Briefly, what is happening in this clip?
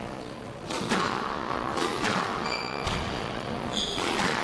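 Squash rally.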